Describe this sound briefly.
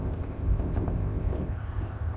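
Shonan Monorail suspended rubber-tyred train running along its overhead track, heard from inside the car: a steady low rumble with running noise.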